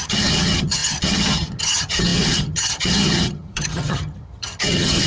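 Hand file rasping back and forth across the cutter teeth of a McCulloch chainsaw chain, sharpening it, about two strokes a second. The strokes pause for a second or so about three seconds in, then start again.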